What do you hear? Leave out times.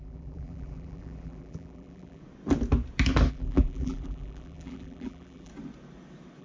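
Clicks, taps and knocks from the hard plastic case and parts of an opened Turnigy i6 RC transmitter being handled on a desk.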